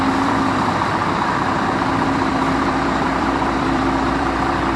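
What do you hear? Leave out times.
Several Scania heavy trucks' diesel engines idling together, a loud, steady sound with no revving.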